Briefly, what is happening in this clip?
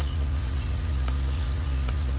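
Steady low electrical hum with a stack of even overtones.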